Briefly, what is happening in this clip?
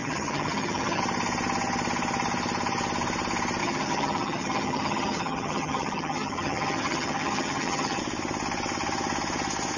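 A 16 HP single-cylinder diesel engine, just started by hand crank, running with a fast, even chugging knock.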